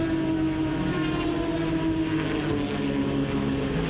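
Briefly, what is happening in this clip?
Race car engines running on the circuit: a loud, steady mix of several engine notes that drift slowly up and down in pitch.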